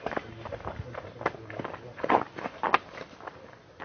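Footsteps of several people walking on a stone-paved path: an uneven run of steps, with two louder ones past the middle.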